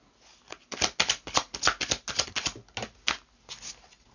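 Tarot cards being shuffled by hand, a quick run of crisp card clicks and slaps from about half a second in until near the end.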